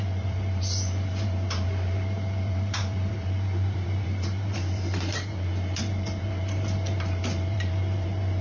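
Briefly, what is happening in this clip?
Automatic jewelry wax injection machine and its mold conveyor running: a steady low hum with frequent sharp clicks and a few short hisses.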